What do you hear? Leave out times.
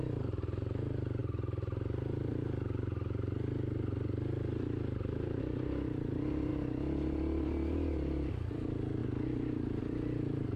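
Enduro dirt-bike engine running steadily under way, its revs dipping and picking up again briefly several times.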